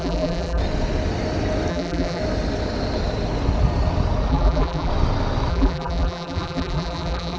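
Steady low rumble and noise of a moving vehicle.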